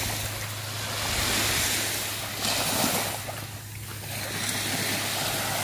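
Surf washing onto the beach, the wash swelling and easing, with a steady low hum from wind on the microphone underneath.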